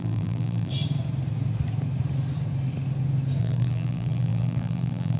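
Steady low machine hum, with a short high chirp about half a second in.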